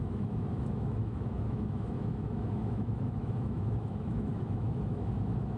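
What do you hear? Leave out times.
Steady cabin noise of a Chevrolet Spark cruising at highway speed: an even, low road-and-engine rumble that holds constant throughout.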